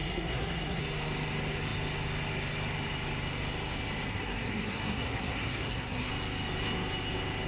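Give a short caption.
Computer-controlled quilting machine running steadily as its sewing head stitches a stretched fabric, a continuous mechanical hum with several steady tones.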